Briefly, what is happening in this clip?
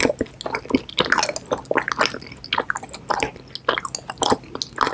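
Close-miked chewing of an edible chocolate bar made to look like a bar of soap, with dense, irregular small mouth clicks throughout.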